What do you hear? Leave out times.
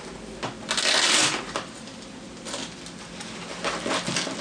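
Handling of a lens's packaging: a zipper on a padded fabric lens case drawn open.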